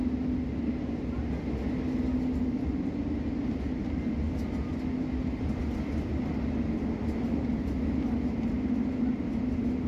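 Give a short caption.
Passenger train running at speed, heard from inside the carriage: a steady rumble with a low hum.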